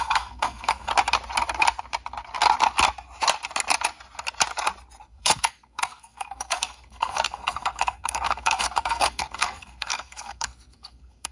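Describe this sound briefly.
Plastic and diecast toy cars clattering and knocking against each other and the cardboard box as they are handled, a quick irregular run of clicks with short pauses.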